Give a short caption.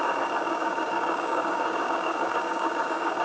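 Electric coil-winding machine spinning an aluminium voice-coil former as it winds on the third layer of copper magnet wire.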